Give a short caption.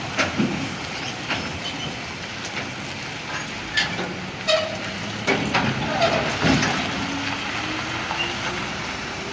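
Container truck with a loaded 20-foot container on a skeletal trailer driving off: diesel engine running.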